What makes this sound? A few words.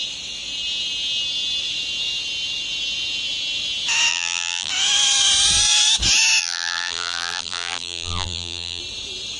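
bird chicks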